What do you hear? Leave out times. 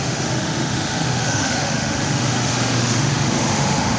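Steady outdoor background noise, strongest low down with a wash of hiss above, swelling and easing slowly.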